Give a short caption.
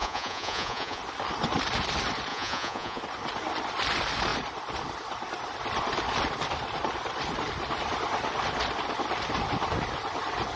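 Passenger train running at speed, heard from on board a coach: a steady rumble and rush with the frequent clatter and knocks of the wheels on the track.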